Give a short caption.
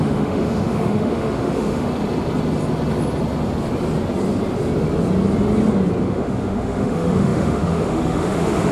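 A double-decker bus's diesel engine running close by as it moves along the street, amid town traffic.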